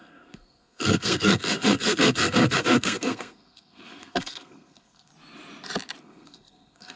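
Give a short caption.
Handsaw cutting into a wooden pole in three runs of quick back-and-forth strokes, with short scrapes and knocks of wood between and after them.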